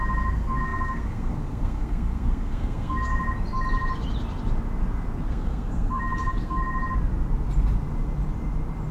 Bells in The Walled Garden, Ledbury, Herefordshire, UK - In the Walled Garden
MixPre 6 II with 2 Sennheiser MKH 8020s. The microphones are in a 180 degree configuration and placed on the floor to maximise reflected sound capture.